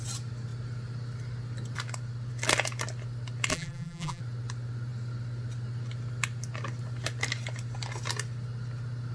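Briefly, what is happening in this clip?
Plastic spice packet crinkling and rustling in short bursts as it is handled and opened, with a few sharp clicks.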